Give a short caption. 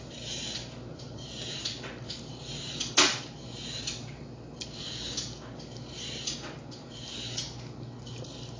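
Wooden spoon stirring a chicken stew in a stainless steel pot, with soft scrapes and knocks against the pot.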